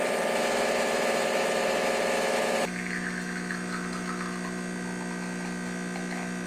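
Stock vibratory pump of a Rancilio espresso machine buzzing under load while pulling a shot. About two and a half seconds in it gives way to a quieter steady hum from a vibratory pump fitted with a Lelit silent pump and a Pulsor damper, also pulling a shot.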